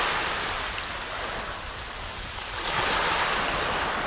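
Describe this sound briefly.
Small waves washing onto a shingle beach.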